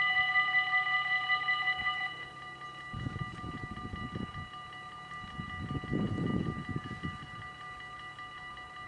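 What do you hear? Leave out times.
Dutch level-crossing bells ringing steadily.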